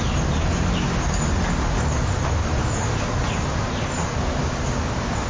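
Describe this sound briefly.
Birds chirping in the background, short high chirps repeated many times, over a steady low rumble, with a few faint clicks.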